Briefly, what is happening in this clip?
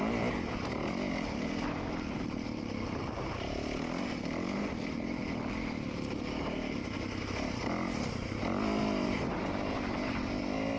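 Dirt bike engine ridden off-road, heard from the rider's helmet camera.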